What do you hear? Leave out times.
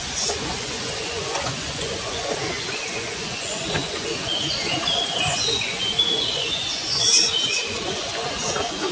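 Reely Free Men RC crawler's electric motor and gearbox whining, wavering as it crawls over rocks through a shallow stream, over a steady hiss of running water.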